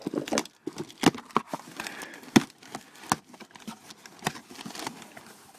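Cardboard shipping box being opened by hand: flaps pulled open and papers and crumpled brown kraft packing paper handled, giving a run of irregular sharp crackles and rustles.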